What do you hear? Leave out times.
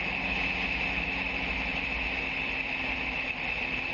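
Van's RV-7 light aircraft in flight: its piston engine and propeller hold a steady drone, heard from outside the cabin under the wing.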